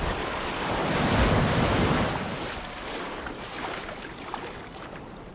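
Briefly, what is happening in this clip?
Small waves washing in and breaking at the edge of a sandy beach.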